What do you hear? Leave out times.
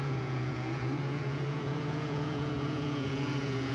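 Snowmobile engine running at speed along a trail, one steady note that climbs slowly as the sled gathers speed.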